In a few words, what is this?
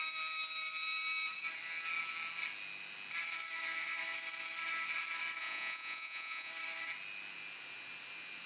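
rotary tool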